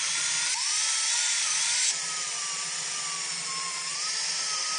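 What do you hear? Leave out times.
Cordless drill boring holes into pine.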